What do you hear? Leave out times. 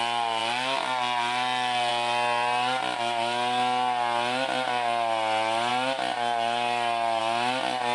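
Large two-stroke chainsaw, a Stihl 070, cutting through a log under load.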